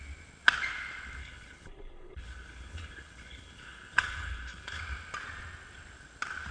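Badminton racket strings striking the shuttlecock: three sharp hits, about a second in, just past four seconds and at six and a half seconds, each ringing briefly in the hall, over a faint steady hum.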